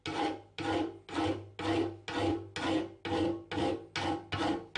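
Hand file rasping back and forth across the steel backing plate of a Yamaha TDR250 front brake pad held in a bench vise, about two even strokes a second. It is smoothing off the rough edges left where the backing plate was stamped out, so the pad slides freely in the caliper.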